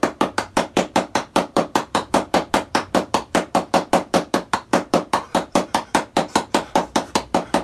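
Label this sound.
percussive clicks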